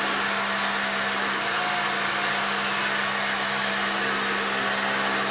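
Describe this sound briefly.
DeWalt DWE7492 jobsite table saw running and ripping plywood: a loud, steady motor-and-blade whine whose pitch dips slightly now and then as the blade takes the load.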